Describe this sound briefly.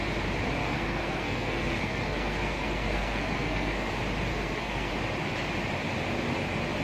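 Steady, even rushing noise of a large crowded hall, with no distinct sound standing out.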